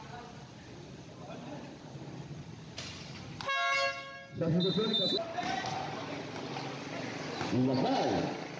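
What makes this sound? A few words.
horn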